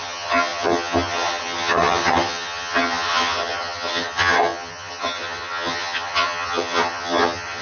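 Beef pieces sizzling in hot oil in an aluminium pot while a spatula turns the ground spice masala through them. Irregular knocks and scrapes of the spatula against the pot sound over a steady sizzle, the loudest about two and four and a half seconds in.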